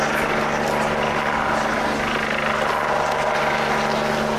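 A helicopter in flight, its engine and rotor making a steady, unchanging hum.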